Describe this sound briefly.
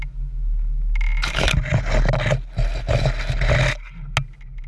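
Off-road 4x4's engine running low and steady at crawling speed, with scattered knocks and rattles as it bounces over muddy ruts.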